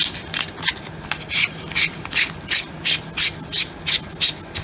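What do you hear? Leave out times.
Convoy C8 flashlight's threaded tail cap being screwed on by hand: a few irregular scrapes and clicks.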